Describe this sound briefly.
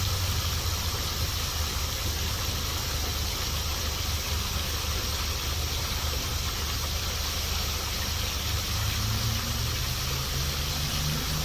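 Steady rushing and splashing of a large fountain's tall water jet falling into its basin, with a low hum underneath.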